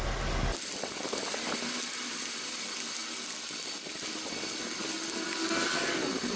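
Stick-welding arc from an inverter welder set to 80 amps, burning a 3.2 mm 6013 electrode: the arc is struck with a few crackles, then runs as a steady, fairly quiet crackling hiss. A low rumble cuts off abruptly just under a second in.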